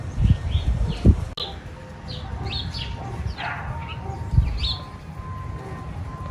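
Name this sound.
bird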